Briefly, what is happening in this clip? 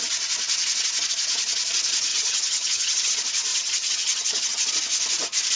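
80-grit sandpaper on a long hand sanding block rubbed back and forth over body filler on a car's trunk lid.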